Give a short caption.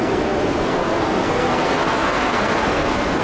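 Storm waves and wind on a ship ploughing through heavy seas, heard from inside the wheelhouse.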